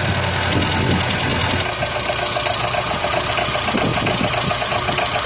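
Volvo B20 four-cylinder engine idling with a rapid, even clatter that comes in about two seconds in, sounding like a clapped-out diesel. This is the typical noise of a worn fiber timing gear.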